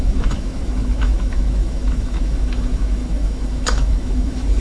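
Computer keyboard keystrokes, typing a short word: a few scattered, irregular key clicks, with one louder press about four seconds in, over a faint low hum.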